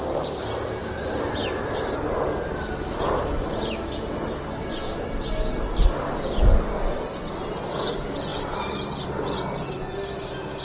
Derech HaTatspit, Jerusalem, Israel - monastery backyard before summer sunset
The birds get ready for a summer sunset, the insects as well, the youth orchestra is preparing for the evening concert and the gardener hosing the orchard trees.